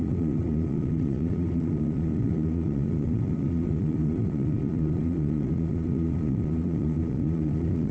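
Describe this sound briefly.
Steady low roar of a Boeing 737's engines and rushing air, heard inside the cabin on the landing approach.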